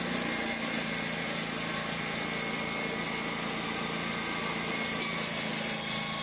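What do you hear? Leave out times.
Wood-Mizer LT35 band sawmill running.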